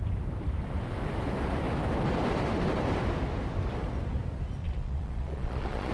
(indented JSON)
{
  "title": "雙口, Lieyu Township - At the beach",
  "date": "2014-11-04 10:21:00",
  "description": "Sound of the waves, At the beach\nZoom H2n MS+XY",
  "latitude": "24.44",
  "longitude": "118.23",
  "altitude": "4",
  "timezone": "Asia/Shanghai"
}